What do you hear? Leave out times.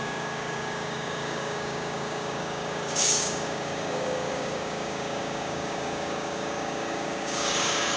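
R46 subway train standing at the platform, its onboard equipment humming steadily with several steady tones.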